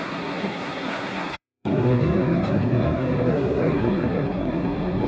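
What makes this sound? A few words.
road vehicle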